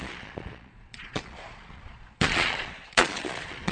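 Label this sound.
rifle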